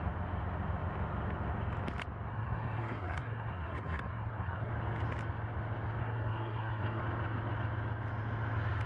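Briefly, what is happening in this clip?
Canadian Pacific freight diesel locomotives running slowly past, a steady deep engine drone.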